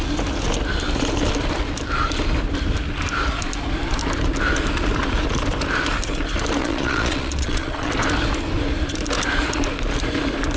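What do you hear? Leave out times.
Riding noise from a mountain bike descending a rocky dirt trail: steady wind rumble on the chest-mounted camera's microphone, with tyres crunching over dirt and stones and the bike rattling in many small knocks.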